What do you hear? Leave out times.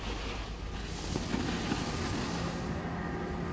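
Steady rushing, rumbling noise.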